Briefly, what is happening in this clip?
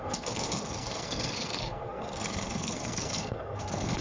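Hand-held gouge cutting into a redwood blank spinning on a wood lathe.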